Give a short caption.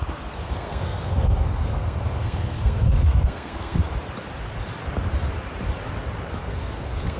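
Steady, faint, high-pitched chirring of insects, with irregular low rumbles and thumps.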